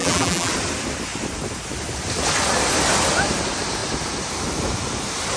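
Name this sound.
ocean waves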